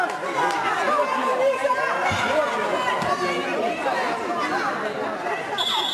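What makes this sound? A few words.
game buzzer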